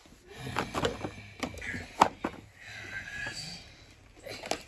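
Scattered light knocks and clicks as toys and a carded blister pack are handled, with a brief high squeak about two to three seconds in.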